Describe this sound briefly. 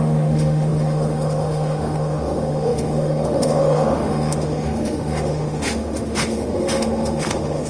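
Quarter Horse mare loping in a sand arena.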